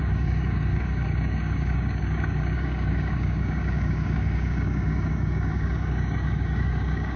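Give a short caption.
A small petrol engine running steadily at a constant speed.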